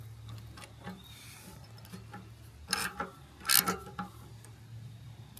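Hand tools and small engine parts being handled: faint scattered clicks, then two short metallic clatters a little after halfway, over a faint low hum. The engine is not running.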